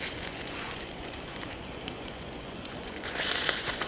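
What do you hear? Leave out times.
Small wood-burning camp stove crackling with frequent light ticks, with a couple of louder swells of rustling noise.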